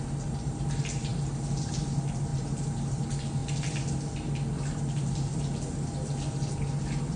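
Water running from a wall tap at a mosque ablution trough and splashing onto the steel grating as a man washes for wudu, with irregular small splashes over a steady low hum.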